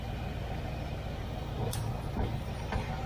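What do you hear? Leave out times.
Chrysler 360 V8 with a four-barrel carburettor idling steadily, with a handful of sharp clicks and knocks scattered through it.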